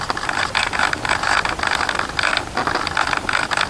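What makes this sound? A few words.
model airplane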